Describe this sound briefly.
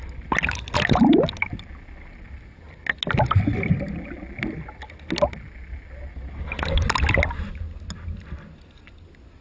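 Sea water rushing and splashing around a gaff-mounted camera as it moves in and out of the water with a gaffed tuna, heard in irregular surges.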